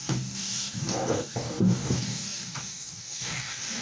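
Mostly quiet, with a few faint knocks and crinkles from a plastic bottle being squeezed and handled over a model volcano; two short knocks stand out, one just after the start and one under halfway through.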